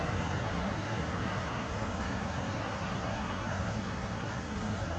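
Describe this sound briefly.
Steady rushing outdoor background noise.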